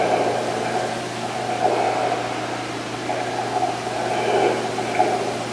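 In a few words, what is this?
hum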